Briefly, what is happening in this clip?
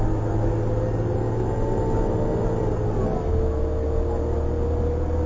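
Cummins C Gas Plus engine and Voith D864.3 transmission of a New Flyer C40LFR bus, heard from inside the cabin, accelerating.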